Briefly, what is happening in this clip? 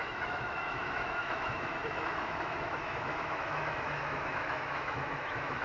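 JR Kyushu 811 series electric train running past on the adjacent track.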